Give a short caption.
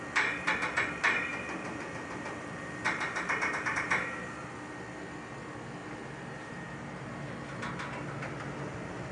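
Kolin window-type air conditioner running with a steady hum.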